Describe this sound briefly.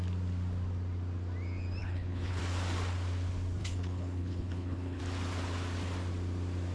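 Beach ambience: a steady low engine hum throughout.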